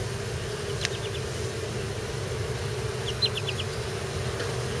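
Honeybees buzzing around an open hive, a steady low hum from a colony disturbed by the inspection. A couple of faint clicks come about a second in, and a short run of faint high ticks a little past the middle.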